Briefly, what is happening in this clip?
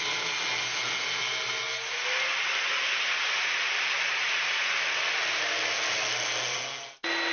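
Angle grinder with a thin abrasive cut-off disc cutting through steel water pipe: a steady, loud grinding hiss whose pitch shifts as the disc bites into the metal.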